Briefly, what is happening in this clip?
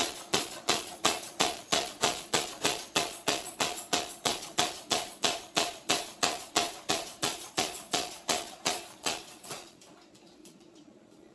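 Power hammer pounding a red-hot railway spike between its dies. A few spaced blows come first.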